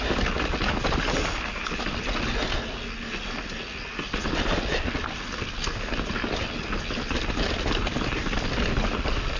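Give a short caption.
Mountain bike riding down a rough trail: tyres rolling over dirt and rocks, with the chain and frame rattling and a steady rush of wind on the microphone.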